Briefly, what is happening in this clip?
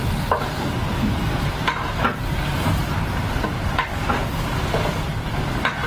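A spatula stirring fish bones and vegetables in a cooking pot, knocking against the pot now and then, while the contents sizzle as they fry. A steady low hum runs underneath.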